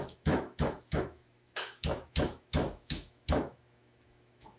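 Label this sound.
hammer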